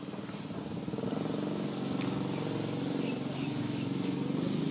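A motor engine running steadily at low pitch, growing louder about a second in, with a few faint high chirps over it.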